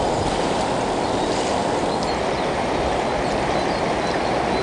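Steady rushing of a fast-flowing river running high after rain, an even, unbroken water noise.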